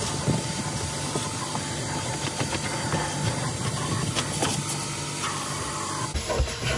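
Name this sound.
steam cleaner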